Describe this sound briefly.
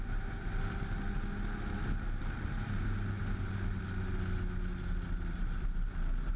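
Motorcycle engine running under way, its pitch rising and falling repeatedly as the throttle opens and closes through the bends, over a steady rush of wind noise on the microphone.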